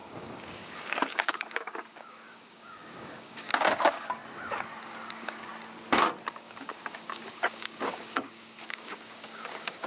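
Clatter and knocks of skateboards being loaded into a car, with one heavy thud about six seconds in, over a faint steady hum.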